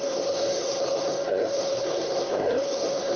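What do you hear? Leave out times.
Air spray gun hissing as it sprays primer, cut by many brief pauses as the trigger is let off and pulled again, over the steady hum of an air compressor running.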